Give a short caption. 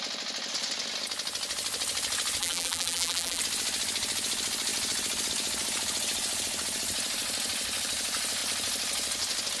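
Small motor of a miniature belt-driven water pump running steadily with a rapid, even knocking rattle, with water pouring from the pump's pipe into a shallow pit.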